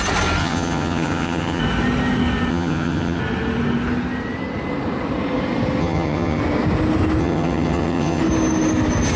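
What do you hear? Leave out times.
Peterbilt 320 garbage truck with a DaDee Scorpion automated side-loader working and moving up the street: the engine runs steadily while whining pitches glide up and down.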